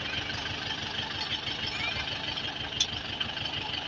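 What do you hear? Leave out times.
Tractor engine running steadily.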